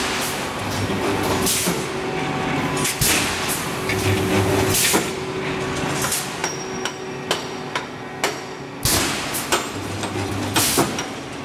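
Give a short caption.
Pneumatic wire mesh welding machine running.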